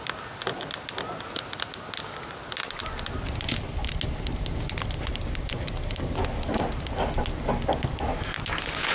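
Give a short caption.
Wood fire crackling in a steel mesh fire pit: split logs snapping and popping irregularly.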